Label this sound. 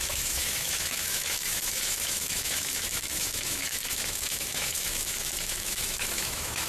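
frying meat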